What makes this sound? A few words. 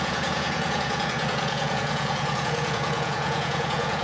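motorcycle engine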